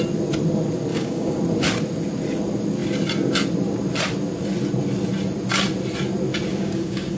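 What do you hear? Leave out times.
A metal shovel working loose soil on an earth mound.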